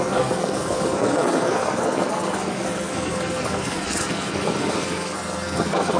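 Boat outboard motor idling with a steady low hum, and a couple of short knocks near the end.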